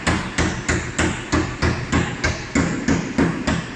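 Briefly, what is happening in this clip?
Hammer beating sheet-metal bodywork into shape to make room for large off-road tyres.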